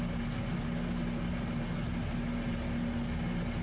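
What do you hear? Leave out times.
Boeing 777-200ER's twin jet engines running at taxi power: a loud, steady drone with a low hum.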